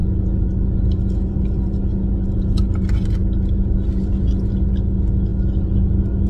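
Steady low hum of a parked car left running, with two even tones over a low rumble. A few faint mouth clicks from chewing.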